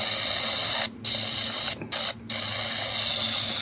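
Prunus J-125 DSP pocket radio's speaker giving out AM static and hiss as it is tuned from 550 to 560, the sound cutting out briefly three times as the tuner steps between frequencies.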